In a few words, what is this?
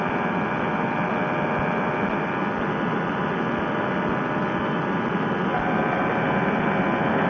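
paramotor engine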